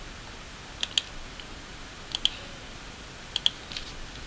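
Computer keyboard keys clicking: three quick pairs of key clicks about a second apart, then one sharper click near the end, as a file is copied and pasted.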